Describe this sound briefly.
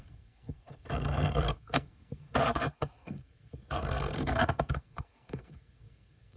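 Black marker drawing on paper.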